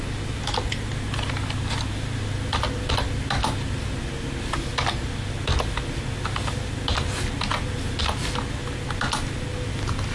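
Computer keyboard keystrokes: a dozen or so sharp key clicks at irregular intervals, some in quick pairs and threes, over a faint steady background hum.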